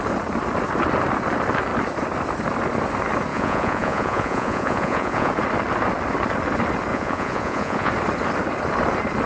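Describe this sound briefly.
Steady rush of wind and road noise heard from the window of a moving vehicle travelling at speed, even and unbroken throughout.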